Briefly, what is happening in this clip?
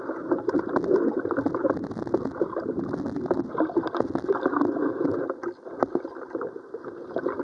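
Muffled rushing of river water picked up by a camera held underwater, peppered with many small clicks and pops.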